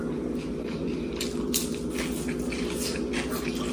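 Hot sauce squeezed from a plastic squeeze bottle: faint squishing and a few soft clicks over a steady low room hum.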